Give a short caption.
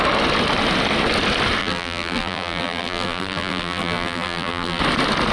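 Steady rushing ride noise of an electric mountain bike descending a dirt trail at speed: tyres running over packed dirt and small stones, with a few sharp clicks and rattles from the bike.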